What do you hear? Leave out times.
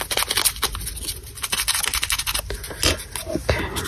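Small paper label rubbed against the foam pad of a hand-held ink blending tool: a faint, fast, scratchy rubbing made of many tiny ticks.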